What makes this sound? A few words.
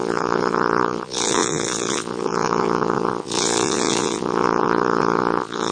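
cat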